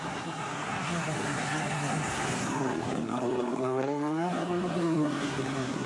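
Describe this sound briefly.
Renault Clio rally car engine driven hard at speed, revving up and dropping repeatedly through gear changes, with tyre noise on wet tarmac, in three passes cut one after another.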